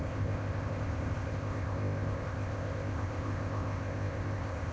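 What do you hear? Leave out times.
Metal lathe running at a constant speed, its motor and gearbox giving a steady low hum as the four-jaw chuck spins.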